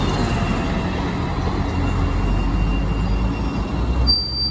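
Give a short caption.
Street traffic with a city bus and cars passing close, a steady low engine and tyre rumble that swells and fades.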